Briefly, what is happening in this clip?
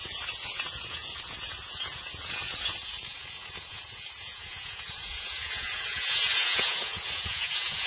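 Tomahawk steak sizzling on a hot flat-top griddle, a steady hissing sear.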